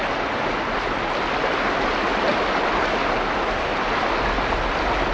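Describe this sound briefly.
Steady, unbroken rushing of water.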